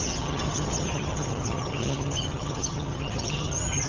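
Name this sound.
songbird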